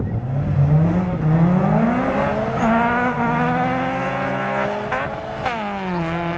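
A drag-racing car's engine accelerating hard from a standing start. The revs climb steadily, drop sharply at a gear change about five and a half seconds in, then climb again.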